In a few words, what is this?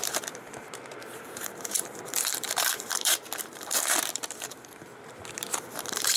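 foil wrapper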